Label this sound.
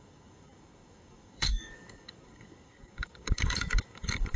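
air rifle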